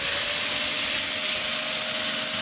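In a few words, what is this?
angle grinder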